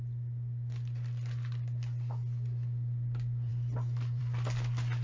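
Paper pages of a picture book rustling and crinkling as they are handled and turned, starting about a second in, over a steady low hum.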